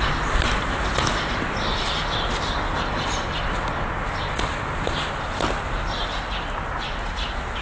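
Walking footsteps: two steps in the first second or so, then three more about half a second apart a few seconds later. Faint bird chirps are heard in between over a quiet outdoor hiss.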